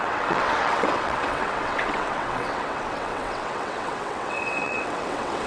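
Steady outdoor wind noise, with a few light knocks as a backpack is put into an SUV's boot. A single short high beep sounds about five seconds in.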